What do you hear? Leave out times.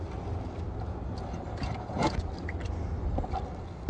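Knives and kitchen shears cutting salmon on wooden cutting boards: a few scattered soft knocks and clicks.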